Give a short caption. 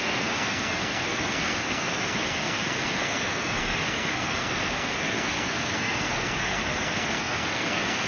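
Waterfall and cascades: water pouring over rocks into a pool, a steady loud rushing noise.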